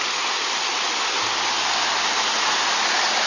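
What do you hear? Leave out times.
Steady rushing water, growing gradually louder.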